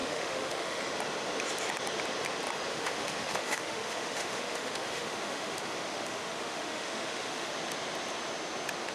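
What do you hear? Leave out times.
Diesel-hauled passenger train rolling past along a station platform.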